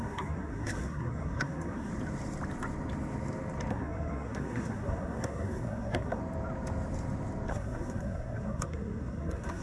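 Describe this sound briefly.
Steady low rumble and faint hum around a small fishing boat on the water, with scattered light clicks.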